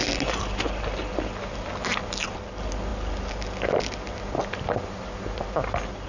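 Close-miked eating mouth sounds: chewing with a few wet clicks, then swallowing gulps of water from a glass, about one a second.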